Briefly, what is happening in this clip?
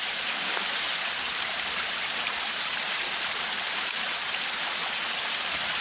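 Drainage-ditch water rushing steadily through a culvert as a beaver-dam clog starts to break loose, the flow growing slightly louder over the stretch. A few sharp ticks stand out.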